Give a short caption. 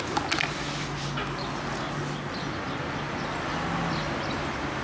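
Clip-lid plastic food container being unlatched and opened by hand.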